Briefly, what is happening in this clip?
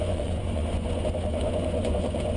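A Cessna 152's four-cylinder Lycoming engine and propeller running steadily at low power, heard inside the cabin during the landing rollout.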